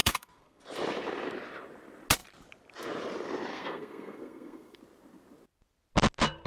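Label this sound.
shotgun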